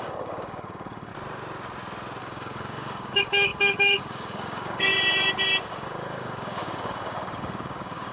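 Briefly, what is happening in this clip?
Motorcycle on the move with steady engine and wind noise.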